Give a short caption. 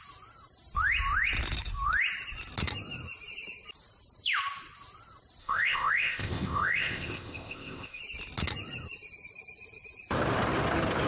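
A steady high hiss with several short rising squeaks.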